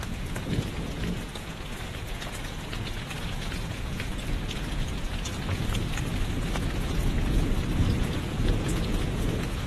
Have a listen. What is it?
Soundscapes > Nature
Rain&rollingThunder thick-drops
Thick raindrops under leaves, getting more dense. In the background continuous rolling thunder. Recorded in the Cevennes.
Rain, Thunder